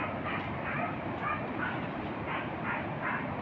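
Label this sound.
dog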